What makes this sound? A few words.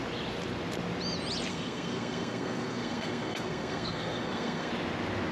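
bird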